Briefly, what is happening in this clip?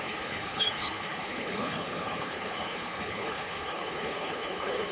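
Pressure washer running as a car is rinsed: a steady hiss of spray over the hum of the pump.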